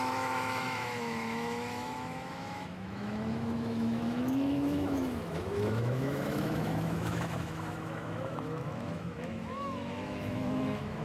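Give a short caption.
Rallycross cars racing, several engines revving hard, their pitch climbing and dropping again and again through gear changes and corners.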